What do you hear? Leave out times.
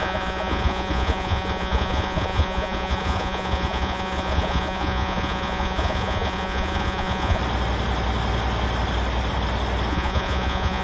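KiHa 40 diesel railcar's engine idling with a steady low hum.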